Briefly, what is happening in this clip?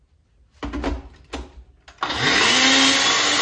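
Personal bullet blender blitzing biscuits into fine crumbs. A few knocks come first.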